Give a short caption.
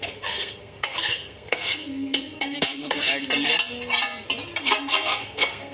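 Metal spoon scraping and clinking against the inside of a metal pot as boiled minced chicken is scraped out of it into a frying pan; a quick, irregular run of scrapes and knocks.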